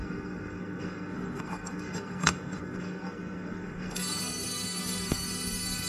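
The original xenon headlight ballast of a VW Touareg, powered on the bench, sets up a high-pitched whine about four seconds in as it fires its HID bulb. Described as "fiept", the whine shows the supposedly faulty ballast works and is not defective. A steady low hum runs underneath, with a faint click about two and a half seconds in.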